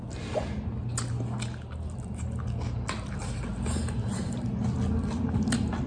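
Close-miked chewing of a mouthful of rice and vegetable pakora, with a few sharp wet mouth clicks.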